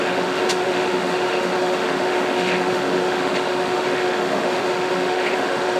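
Budgerigars giving faint, scattered short chirps, with a couple of sharp clicks, over a steady machine hum.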